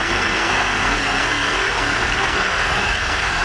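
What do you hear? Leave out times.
Crate sprint car's 602 crate V8 engine running steadily at low, even revs under a caution, heard up close from inside the cockpit, its pitch wavering only slightly.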